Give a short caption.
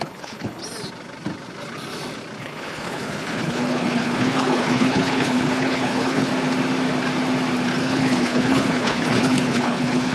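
1978 Daihatsu Rocky 4WD heard from inside the cab, its engine pulling under load along a dirt track.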